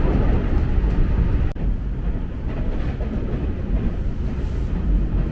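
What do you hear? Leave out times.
Tokaido Line local train running on the rails, a steady low rumble.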